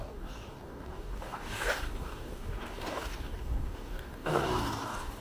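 Hands digging and sloshing in shallow muddy seawater while grubbing for a mud crab, with a couple of short splashes about one and a half and two and a half seconds in, over a steady low rumble. A man's short exclamation near the end.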